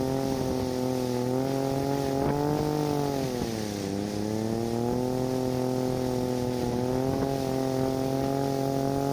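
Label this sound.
wind turbine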